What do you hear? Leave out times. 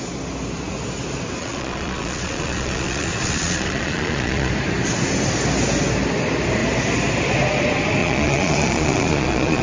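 M8 electric multiple-unit commuter train pulling out of the platform: a continuous rumble of the passing cars with a rising whine from the traction motors as it picks up speed.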